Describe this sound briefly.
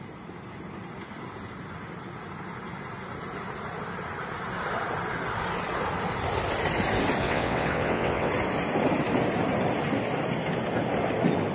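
Miniature steam locomotive and its passenger carriages passing on the rails.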